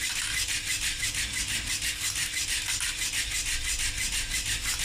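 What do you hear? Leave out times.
Small electric air compressor for the LEGO pneumatics running continuously, giving a fast, even, rasping pulse of pump strokes.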